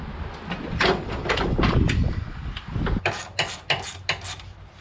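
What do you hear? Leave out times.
Handheld power tool run in short bursts: first about ten quick pulses.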